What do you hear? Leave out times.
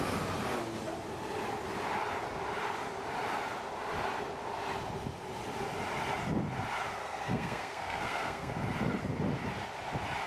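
A diesel-hauled freight train passes at speed.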